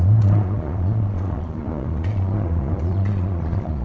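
A steady low mechanical hum, like a motor running, with a few faint knocks over it.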